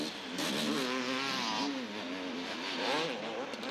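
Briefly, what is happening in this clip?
Honda CR500R's single-cylinder two-stroke engine revving under hard throttle. Its pitch climbs and drops over and over, with a few short dips where the throttle is eased.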